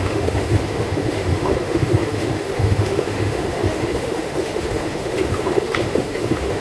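Fingers kneading and mixing rice on a steel plate, a soft, wet, squishy sound with occasional faint ticks as the fingers touch the plate.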